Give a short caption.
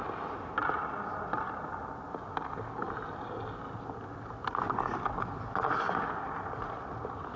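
Ice hockey pucks being shot at a goaltender: sharp cracks of stick on puck and puck off pads and boards, echoing in the rink, with swells of skate blades scraping the ice.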